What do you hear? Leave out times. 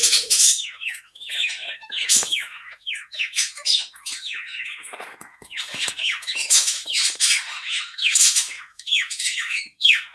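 Two lovebirds squabbling.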